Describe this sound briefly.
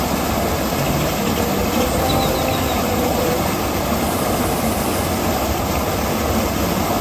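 Steady rush of running water.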